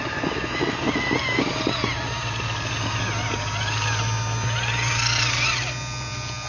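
Scorpion RC rock crawler running over rock: a steady low hum with the whine of its onboard hydraulic steering pump. It grows a little louder in the middle and eases off near the end.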